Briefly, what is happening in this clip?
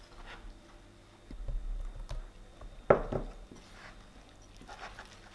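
A metal utensil clinking and scraping against a translucent red glass mixing bowl as flour, yogurt and water are stirred into a dough. It makes irregular knocks, with a few louder clinks.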